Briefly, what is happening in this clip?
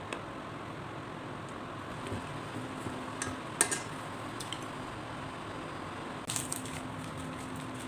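Wooden chopsticks clicking and scraping against a stainless steel pot of noodles.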